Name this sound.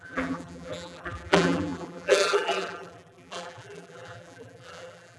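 door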